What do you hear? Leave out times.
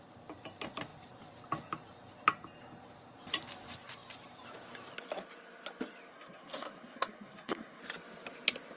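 Wooden spatula scraping and tapping against a stainless steel pan while stirring fried rice with mixed vegetables, in many quick, irregular clicks and scrapes.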